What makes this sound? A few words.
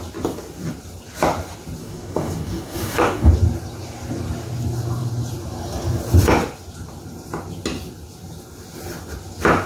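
knife chopping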